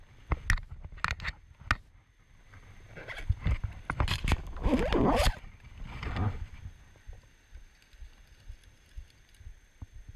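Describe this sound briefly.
Hands handling fishing tackle close to the microphone.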